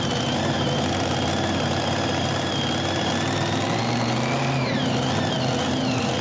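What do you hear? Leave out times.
Supercharged engine of a Mini Unlimited pulling tractor running flat out under load.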